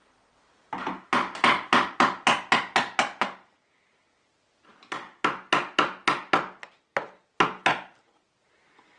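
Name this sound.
hand tool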